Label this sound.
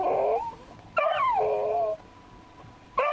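dog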